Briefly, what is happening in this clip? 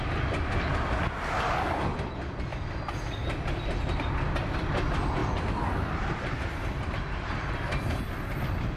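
Steady rumble and clickety-clack of a long potash train's covered hopper cars rolling past, the wheels clicking continuously.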